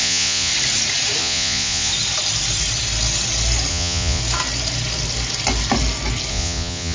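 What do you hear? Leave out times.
Potato fries deep-frying in hot oil, a steady sizzle, with a few short clinks of a metal slotted spoon against the pan as the fries are lifted out.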